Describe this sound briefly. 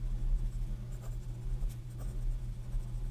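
An Aurora Optima fountain pen with a 14-karat gold nib writing on paper, the nib scratching faintly in short strokes. A steady low hum runs underneath.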